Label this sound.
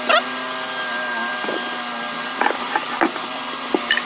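handling noise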